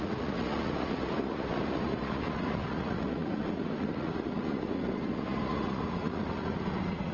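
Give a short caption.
Two-stroke racing kart engine at high revs, recorded from the onboard camera with wind rushing over the microphone. The engine note holds steady, with brief dips in pitch a few times.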